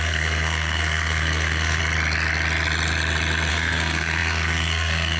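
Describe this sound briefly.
Farm tractor engine running at a steady speed while the tractor drives down the road, its note unchanging throughout.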